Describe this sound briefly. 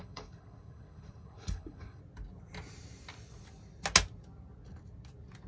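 Irregular light clicks and taps of parts and tools being handled on a workbench building board.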